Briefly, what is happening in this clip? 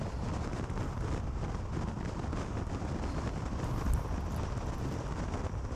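Steady low rumble inside the cab of a 2015 Ford F-350 dually diesel pickup on the move: road, engine and wind noise blended together.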